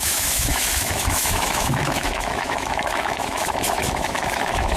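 A metal pot of liquid boiling hard over an open wood fire, a steady bubbling, with a few low thumps.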